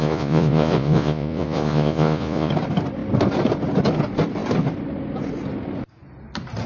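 Hydraulic excavator running while its bucket teeth scrape and crunch into the root end of a walnut log, with many crackles and knocks over the engine's steady hum. A little over five and a half seconds in, the sound cuts off abruptly to a quieter steady hum with a few clicks.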